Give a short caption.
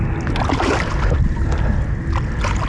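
Shallow water splashing and sloshing around a landing net holding a freshly caught northern pike, in short irregular bursts, with scattered knocks from handling the net.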